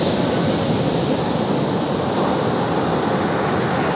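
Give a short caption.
Ocean surf breaking on a sandy beach: a continuous rushing wash of water that swells louder as the bigger waves break and run up the sand.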